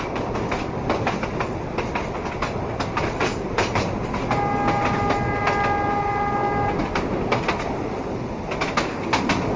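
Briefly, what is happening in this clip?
Narrow-gauge passenger train running, heard from a coach window: a steady rumble with rapid clickety-clack of wheels over the rail joints.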